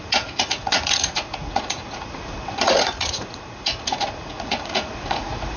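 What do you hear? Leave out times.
Hand ratchet and socket clicking as the valve-cover bolts are backed out.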